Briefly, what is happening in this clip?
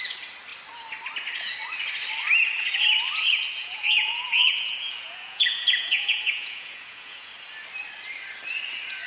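Several birds calling at once: many quick chirps and whistles, with a short rising note repeated again and again beneath them.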